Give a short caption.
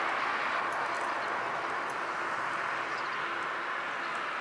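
Twin-engine jet airliner climbing away after takeoff.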